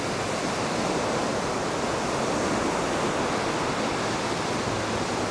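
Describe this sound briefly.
Surf washing onto a sandy beach, a steady even rush of waves.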